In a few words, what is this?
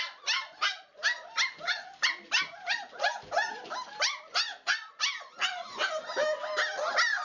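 puppies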